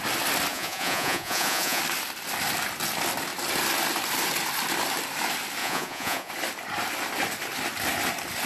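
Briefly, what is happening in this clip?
Plastic bubble wrap and packaging crinkling and rustling in a continuous run of crackles as it is pulled and torn off a parcel by hand.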